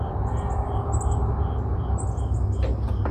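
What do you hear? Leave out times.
Small birds chirping, with short high notes scattered throughout, over an insect chirp that repeats in an even pulse. A steady low rumble runs underneath.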